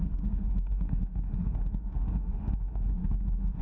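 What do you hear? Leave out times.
A loud, steady low rumble of wind buffeting an action camera's microphone during a downhill mountain-bike ride. It is peppered with frequent small knocks and rattles as the bike rolls over the bumpy grass track.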